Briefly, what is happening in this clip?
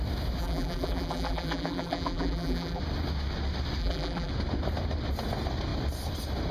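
A long freight train of enclosed autorack cars rolling past: a steady rumble of steel wheels on the rails, with a clickety-clack of the car trucks.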